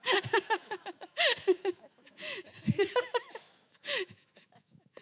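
Brief talking mixed with light laughter and chuckling, in short bursts that die away near the end.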